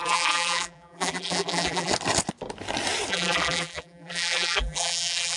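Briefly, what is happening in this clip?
Potato pieces deep-frying in hot oil.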